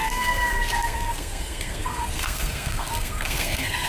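A rooster crowing, the long held end of the crow stopping a little over a second in, followed by two short calls. A few sharp crackles, like dry leaves or twigs being stepped on, come in between.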